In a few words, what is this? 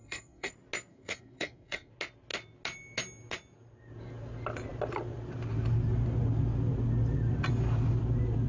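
axe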